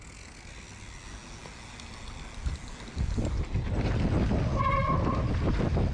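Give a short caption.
Mountain bike riding down a dirt trail: wind rushing over the microphone and knobby tyres on dirt.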